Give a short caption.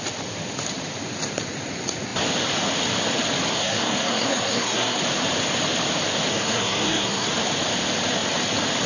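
River water flowing, a steady rush.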